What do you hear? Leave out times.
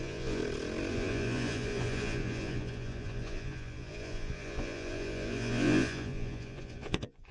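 KTM four-stroke dirt bike engine revving up and down hard under throttle.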